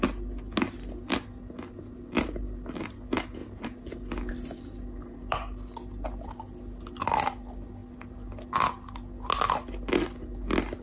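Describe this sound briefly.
Close-miked biting, crunching and chewing of chalk.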